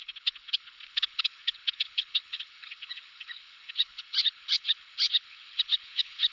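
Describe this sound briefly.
Little terns calling.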